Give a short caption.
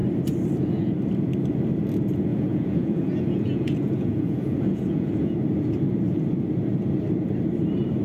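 Steady roar of a Boeing 737 airliner's engines and airflow heard inside the passenger cabin.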